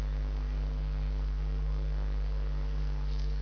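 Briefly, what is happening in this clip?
Steady electrical mains hum: a low, unchanging buzz with a ladder of overtones, picked up through the recording setup.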